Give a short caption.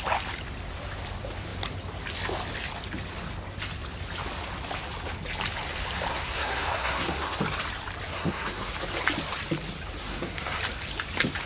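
Wooden hand paddles dipping and splashing in the canal water at irregular strokes, with water sloshing around the small rowboats and wind rumbling on the microphone.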